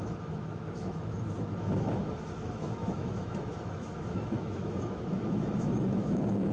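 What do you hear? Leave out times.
Running noise of an express train heard from inside the passenger carriage: a steady rumble of wheels on rail with a few faint clicks.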